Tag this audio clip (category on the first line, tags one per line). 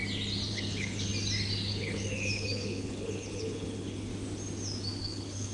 Soundscapes > Nature
alice-holt-forest
natural-soundscape
sound-installation